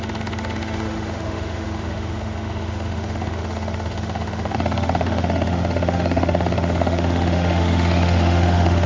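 Small two-seat helicopter running with a steady rotor chop and engine hum. About halfway through it gets louder as power comes up and it lifts off into a low hover.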